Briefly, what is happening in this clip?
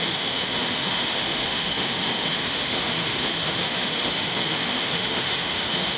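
Band sawmill's blade cutting lengthwise through a long log: a steady hiss over the machine's running drone.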